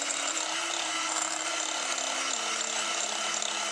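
Electric hand mixer running steadily at speed, its twin beaters whirring through butter and icing sugar in a glass bowl while creaming the icing.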